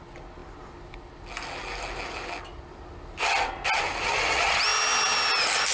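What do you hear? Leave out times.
Cordless drill driving screws into the gate fittings.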